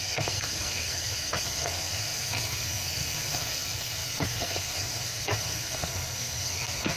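Hoe blade chopping into damp soil: a sharp thud every second or so, six or seven strikes with a longer gap in the middle. A steady high insect drone runs behind.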